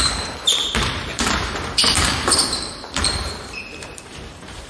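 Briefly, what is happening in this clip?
Basketball being dribbled and bouncing on a hardwood gym floor, irregular thuds echoing in a large hall, mixed with short high sneaker squeaks as players cut and stop.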